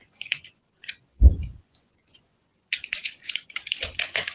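Small plastic toy packaging clicking and crinkling as fingers pick and pry at it to get it open, with one dull knock about a second in and a busier run of clicks past the middle.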